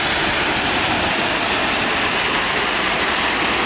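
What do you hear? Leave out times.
Korean Air Boeing 777's twin jet engines on landing rollout.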